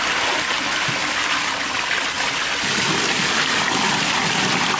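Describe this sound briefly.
Water pouring steadily from a concrete outlet into a tank and splashing over a man's head and shoulders as he bathes under it.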